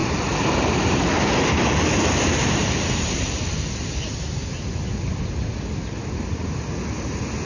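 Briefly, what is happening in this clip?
Small ocean waves breaking and washing up a sandy beach.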